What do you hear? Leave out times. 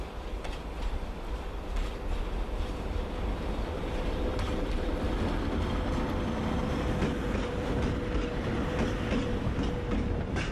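VL80T electric locomotive approaching and passing with a freight train, a steady hum and rumble growing louder.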